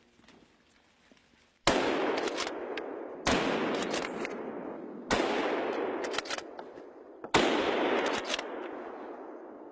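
Four rifle shots fired close by, about two seconds apart, each followed by a long echo that dies away through the forest.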